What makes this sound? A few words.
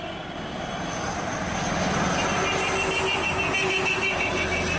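siren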